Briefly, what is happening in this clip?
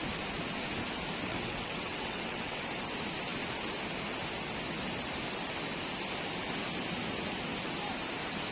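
White-water river rapids rushing steadily over rocks.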